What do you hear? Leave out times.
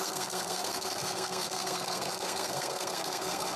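Electric sewing machine running steadily while stitching a decorative leaf-vine stitch, its needle going up and down in a fast, even ticking rattle.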